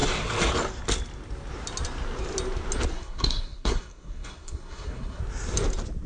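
BMX bike rolling fast over pavement: a steady low rumble of tyres and wind on the microphone, broken by many short, sharp metallic rattles and clicks from the bike's chain and parts.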